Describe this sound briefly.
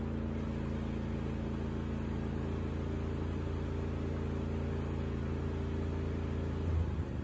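Riding lawn tractor engine running steadily.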